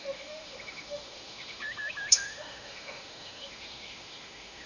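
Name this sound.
songbird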